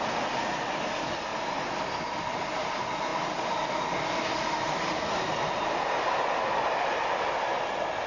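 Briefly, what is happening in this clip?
Freight trains passing close by at a station: first a long train of oil tank wagons rolling past with steady wheel noise on the rails.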